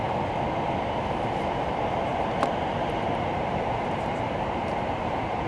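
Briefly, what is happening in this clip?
Cabin running noise of a Taiwan High Speed Rail 700T electric train at speed: a steady rumble and rush heard from inside the passenger car.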